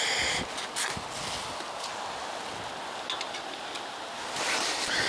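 Wind hissing steadily, building near the end, with a few light clicks and a sharper tick a little over three seconds in.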